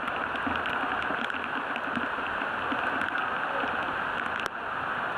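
Surly Ogre bicycle's tyres running through floodwater: a steady rush of spray and churning water, with scattered small ticks and one sharp click a little before the end.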